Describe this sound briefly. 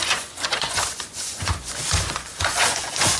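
Irregular plastic clicks and light knocks as a large LEGO brick-built building is handled and turned around on a table.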